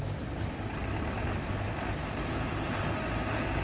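The Farmtrac 6065 diesel engine set in a Balkar combine harvester running steadily, with a low rumble.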